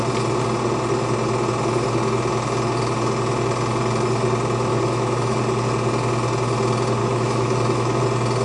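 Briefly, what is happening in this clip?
Film projector running steadily: an even motor hum with the fast, rhythmic clatter of the film being pulled through the gate.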